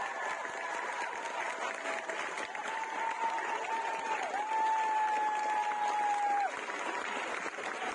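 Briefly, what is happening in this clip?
Audience applauding in a hall.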